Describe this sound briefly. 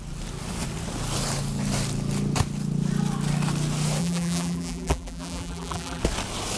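Plastic sacks and plastic-wrapped packs of clothing rustling and crinkling as they are handled, with a few sharp clicks and knocks.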